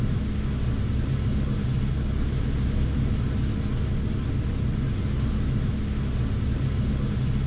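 John Deere 8RX tractor running steadily under load, heard from inside its cab as a constant low drone while it pulls the grain cart beside the working combine.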